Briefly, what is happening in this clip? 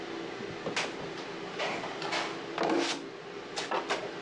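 Drywall knife scraping joint compound across a plaster ceiling and clacking against a metal mud pan: a dozen or so short, irregular strokes over a low steady hum.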